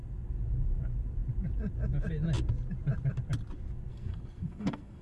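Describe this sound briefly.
Car driving slowly, heard from inside the cabin: a loud, steady low rumble of engine and tyres, with a few sharp clicks and knocks.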